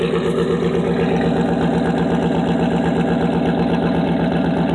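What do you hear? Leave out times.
Dodge Ram pickup's engine idling steadily through a loud exhaust, with a fast, even pulse.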